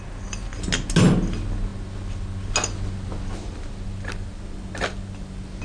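Scattered sharp metal clicks and knocks from a Snowdog bogie wheel axle and its bearing hub being handled while a snap ring is fitted. The loudest click comes about a second in and three lighter ones follow, over a low steady hum.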